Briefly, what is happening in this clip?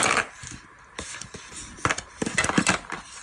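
Small hard plastic and metal accessories clicking and clattering in several short bouts as they are handled and put back into a cardboard box.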